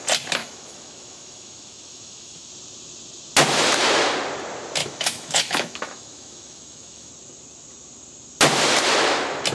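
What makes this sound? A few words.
rifle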